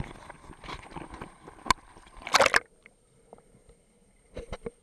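Handling knocks and water sloshing as a handheld action camera is plunged into shallow seawater. The sound cuts to a dull, muffled murmur just under three seconds in as the camera goes under, with a few faint knocks near the end.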